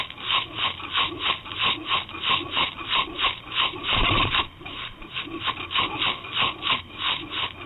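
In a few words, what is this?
underwater ticking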